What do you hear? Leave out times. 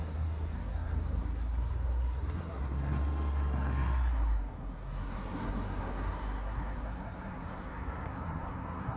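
Road traffic passing on the street alongside, swelling and fading several times, over a steady low wind rumble on the microphone.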